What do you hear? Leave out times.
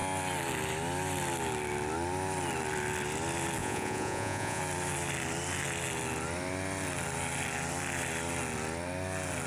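Backpack two-stroke brush cutter running with nylon trimmer line and cutting grass.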